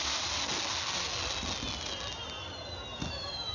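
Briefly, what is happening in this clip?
Aerial firework shells going off.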